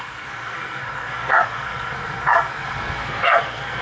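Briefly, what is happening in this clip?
Eight-week-old Samoyed puppies yipping and barking in play.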